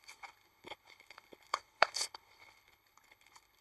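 Fingers handling a small white plastic USB card reader: scattered light plastic clicks and rubbing, with the two loudest clicks about halfway through.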